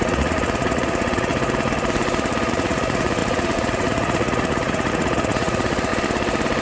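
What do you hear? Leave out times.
Small electric piston air compressor running steadily with a rapid chugging, feeding air down a metal pole to agitate a flooded cesspool.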